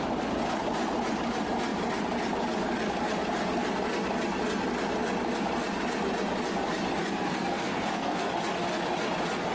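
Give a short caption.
Mirrlees U-type stationary diesel engine running steadily, a loud continuous rapid firing clatter.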